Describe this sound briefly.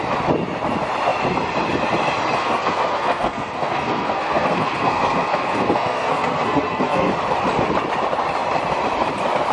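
Blue Indian Railways passenger coaches of an express train rolling past at speed, their wheels clattering on the track in a loud, steady rush of noise.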